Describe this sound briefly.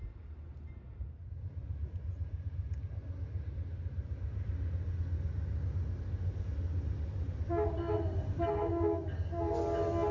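Amtrak passenger train led by a GE Genesis diesel locomotive approaching and passing close by, its engine a low steady rumble.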